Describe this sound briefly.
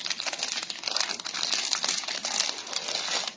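Clear plastic garment packaging crinkling as it is handled and opened: a dense run of small crackles.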